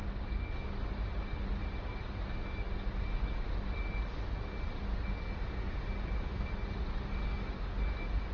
Keelung, Taiwan - Traffic noise
Busy Traffic, Sony PCM D50 + Soundman OKM II